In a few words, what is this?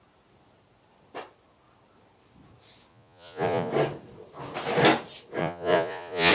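handling noise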